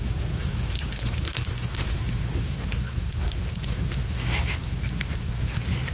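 Small scattered clicks and crackles of a chipmunk husking and nibbling sunflower seeds on a hand, with one sharper click about a second in, over a low steady rumble.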